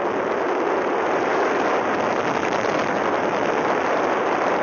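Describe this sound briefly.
Wind rushing over the microphone of a camera flying on a hang glider.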